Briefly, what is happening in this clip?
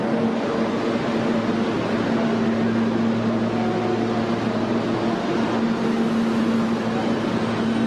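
R160A subway train standing at the platform, its air-conditioning and on-board equipment giving a steady hum with a low tone.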